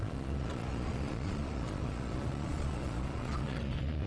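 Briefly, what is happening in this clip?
Scattered plastic clicks, knocks and rattles as a BMW E90 335i coolant expansion tank and its hoses are pushed into place by hand, over a steady low background rumble.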